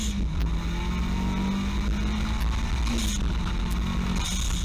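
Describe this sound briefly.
Turbocharged Skoda 120 launching from a standstill and accelerating hard, heard from on board. The engine note climbs and falls back at each of about three gear changes, with a short hiss around each shift.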